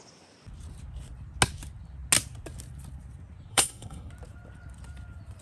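Dry branches snapping as they are broken by hand for firewood: three sharp cracks a second or so apart, with smaller crackles of twigs in between, over a low rumble of wind on the microphone.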